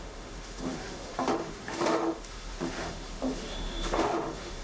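Wooden spatula scraping and stirring potato chunks frying in spices around a metal kadai, in about six separate strokes over a light sizzle.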